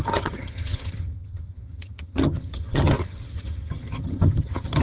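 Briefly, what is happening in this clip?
Handling noise inside a car cabin: a few sharp knocks and clunks with rustling as a dog shifts about.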